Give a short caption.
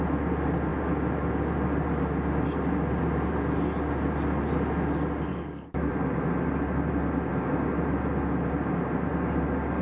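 Steady cabin drone inside an Airbus A320-232 in flight, from airflow and engine noise, with a low hum underneath.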